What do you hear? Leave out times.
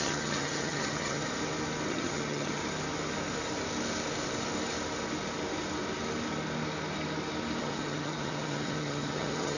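A cloth pressed against a cherry bowl spinning on a wood lathe, rubbing Yorkshire Grit abrasive polish into the surface: a steady hissing rub over the lathe's running hum.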